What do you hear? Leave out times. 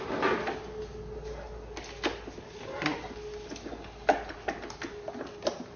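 Hand work on the top end of a two-stroke dirt bike engine: irregular metallic clicks, clinks and knocks of tools and engine parts being handled and pulled loose.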